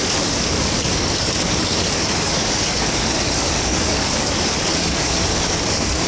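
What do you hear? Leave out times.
Steady rain falling on rooftops and wet pavement, an even hiss with no letup.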